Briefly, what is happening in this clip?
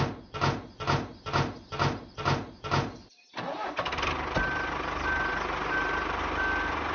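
An engine running steadily.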